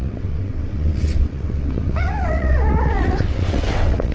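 Kitten giving one long, wavering mew about halfway in, its pitch sagging toward the end.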